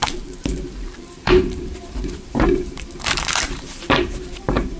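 Tarot cards being handled and shuffled: a run of irregular sharp card snaps and slaps, about nine in all, with a longer papery rustle about three and a half seconds in.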